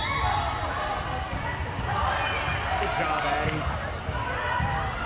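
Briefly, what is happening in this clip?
Volleyball rally in a large gym hall.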